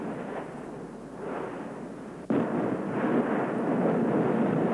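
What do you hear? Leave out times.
Active volcano erupting.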